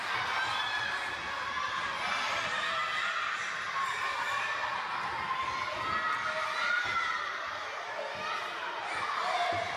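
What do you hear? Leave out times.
Many children shouting and cheering at once, a steady, unbroken din of voices in a gym hall.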